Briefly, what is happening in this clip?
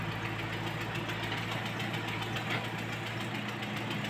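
JCB 3CX backhoe loader's diesel engine running steadily while the backhoe arm digs, heard from inside the operator's cab.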